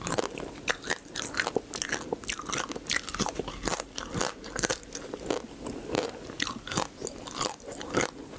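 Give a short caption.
Close-miked biting, crunching and chewing of spicy marinated raw crab: thin crab shell cracking between the teeth in dense, irregular crackles.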